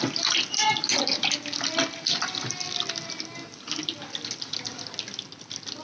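A hand squishing and kneading raw mutton with spices, oil and yogurt in a steel bowl: irregular wet squelches and sticky clicks, the sharpest about half a second and just under 2.2 s in.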